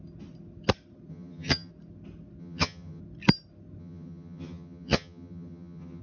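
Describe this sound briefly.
High-polish chrome Zippo lighter lid being flipped open and snapped shut over and over, giving sharp metallic clicks.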